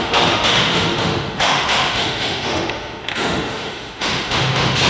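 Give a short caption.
Hammer striking a 3 mm spring-steel rod.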